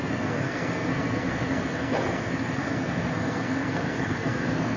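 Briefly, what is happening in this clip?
Masala-coated fish deep-frying in a wide karahi of hot oil: a steady, dense crackling sizzle.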